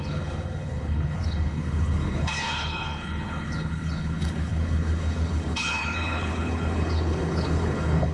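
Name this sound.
bell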